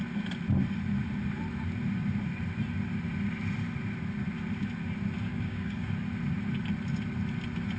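Gulfstream G550 cockpit noise while taxiing: a steady low rumble, with one brief thump just under a second in.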